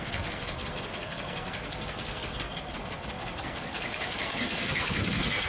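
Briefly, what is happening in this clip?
Electric ornithopter's small brushless motor and gear train running with a steady, rapid mechanical buzz as its film wings flap.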